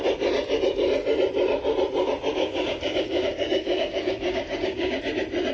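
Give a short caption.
G scale model train running along garden track, a steady rhythmic rasping with fast, even pulses.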